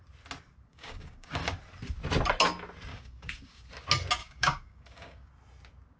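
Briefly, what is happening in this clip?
Hand tools and a long steel breaker-bar pipe clinking and knocking against a seized Kawasaki 1500 four-stroke jet ski engine as its bolts are worked loose.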